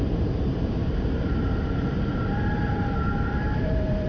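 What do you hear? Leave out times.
Light single-engine propeller airplane landing.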